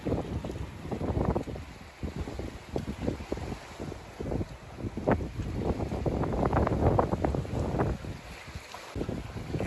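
Wind buffeting the microphone in uneven gusts, loudest past the middle.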